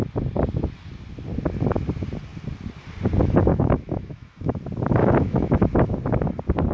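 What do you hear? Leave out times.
Wind buffeting the microphone in uneven gusts.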